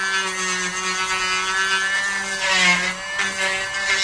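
Handheld rotary tool running with a high whine as its small bit grinds the rough edge of a hole in flexible magnetic sheet. The pitch sags briefly about three seconds in as the bit bites, with short bursts of gritty grinding noise.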